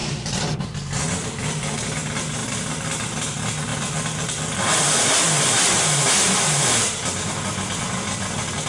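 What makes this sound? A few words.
car engine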